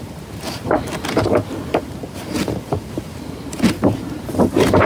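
Pages of an aged hardback book being leafed through and turned by hand: a scattering of soft, short paper rustles and flicks with quiet gaps between them.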